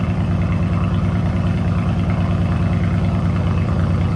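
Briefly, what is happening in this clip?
2014 Mercedes-Benz E550's Renntech-tuned twin-turbo V8 cold-starting: a brief crank.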